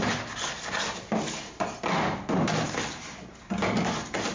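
Metal bench scraper scraping across a stainless steel work table in quick repeated strokes, about two or three a second, clearing flour and dough scraps.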